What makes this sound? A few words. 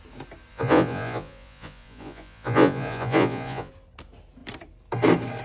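paper punch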